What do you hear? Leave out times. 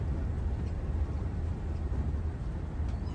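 Hino AK3HR Ranger bus on the move: loud, steady diesel engine and road rumble, with a horn tooting at times.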